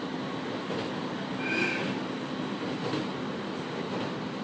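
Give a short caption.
701 series electric train running on the rails.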